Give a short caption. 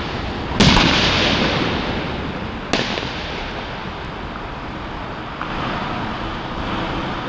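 Aerial fireworks shells bursting.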